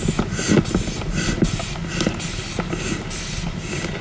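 Blood pressure cuff being inflated with a rubber squeeze bulb, pumped about twice a second, each squeeze a short tick over a soft hiss of air.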